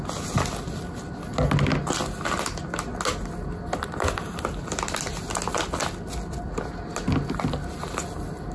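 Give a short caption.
Foil coffee bag crinkling as it is handled, among light clicks and knocks of glass and tableware being set down on a table.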